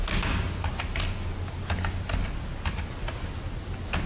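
Computer keyboard being typed on: about a dozen separate, uneven keystrokes, the first two the loudest.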